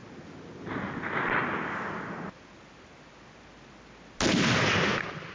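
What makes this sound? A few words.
rifle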